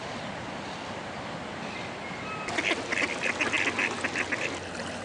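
Ducks quacking in a quick run of many short, repeated calls lasting about two seconds, starting about halfway through.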